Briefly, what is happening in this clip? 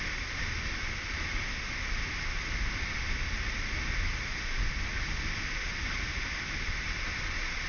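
Steady roar of a waterfall falling close by, with a rough low rumble of wind on the microphone.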